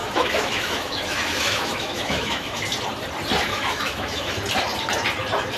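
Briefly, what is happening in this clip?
Water running and splashing, a steady uneven hiss with small splashes throughout.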